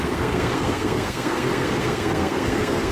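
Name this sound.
ocean surf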